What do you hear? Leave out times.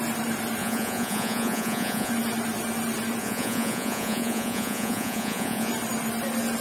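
Cordless hair clipper running with a steady hum while its blade corner is worked through short hair to blend a fade.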